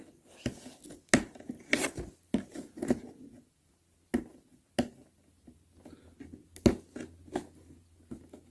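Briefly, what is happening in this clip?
Fingernails picking and scratching at tape on a cardboard box: irregular small clicks and scratches.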